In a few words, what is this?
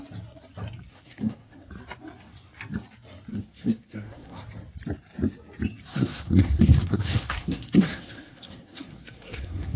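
pig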